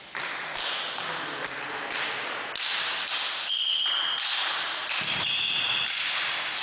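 Table tennis rally: the celluloid ball clicks sharply off paddles and table about twice a second, echoing in the sports hall. Several short high squeaks of sports shoes on the wooden gym floor come between the strokes.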